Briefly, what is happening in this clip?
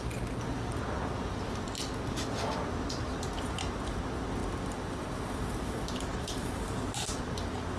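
Copper foil tape being peeled off a small camera's lithium polymer cells: a faint crinkling rustle with a few sharp clicks.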